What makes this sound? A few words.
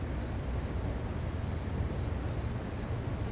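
cricket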